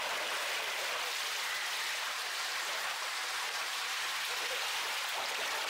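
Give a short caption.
Ice water and seer fish gushing out of a tipped plastic barrel into a plastic basket and onto a wet wooden deck: a steady, loud splashing rush.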